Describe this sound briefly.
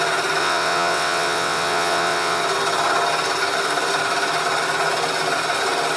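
CNC lathe turning a metal cannon body, the spindle running with a steady whine while the tool cuts and the air-blast coolant hisses.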